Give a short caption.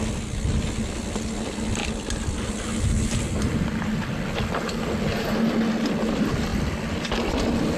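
Ibis Ripmo AF mountain bike riding along a dry dirt singletrack: steady tyre rumble on the dirt, with scattered clicks and rattles from the bike over bumps.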